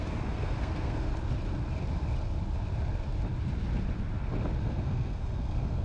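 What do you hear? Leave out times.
Wind buffeting the microphone.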